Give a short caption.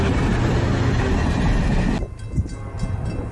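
Union Pacific diesel locomotive and passenger cars passing close at speed, a loud rumble of wheels on rail.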